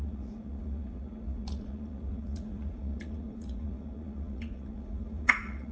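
A metal spoon clinks a few times against a glass jar right at the start, then faint mouth clicks and lip smacks of someone tasting from the spoon, with a sharper smack near the end. A steady low hum runs underneath.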